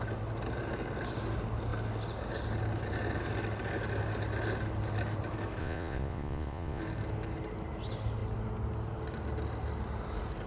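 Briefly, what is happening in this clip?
Segway Navimow i105n robotic lawn mower running while it cuts grass: a steady low electric-motor hum, very quiet for a mower.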